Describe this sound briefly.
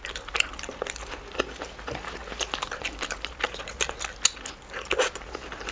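Close-miked eating sounds, sped up to double speed: a dense run of quick chewing clicks, crunches and mouth smacks, with the squelch of fingers mixing rice and curry.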